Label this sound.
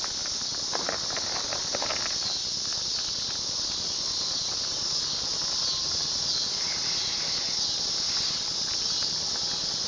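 insects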